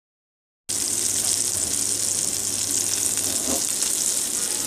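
Chicken pieces sizzling steadily in hot oil in a pan, cutting in suddenly about a second in.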